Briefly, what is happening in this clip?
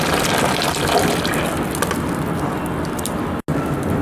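Starchy cooking water drained from a pot of boiled tapioca, pouring and splashing steadily into an aluminium bowl, with a few light clicks.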